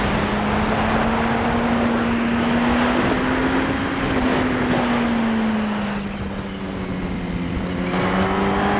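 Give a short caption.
Yamaha R1's inline-four engine running at speed, its pitch easing down and climbing back several times as the throttle is rolled off and reopened. Wind rushes over the microphone throughout.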